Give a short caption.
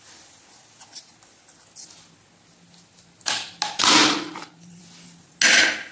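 Thin plastic slime tub having its snap-on lid pried off.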